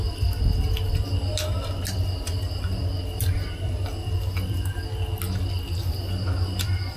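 Eating sounds at a meal: chewing close to the microphone, with scattered sharp clicks of tableware, over a low steady rumble.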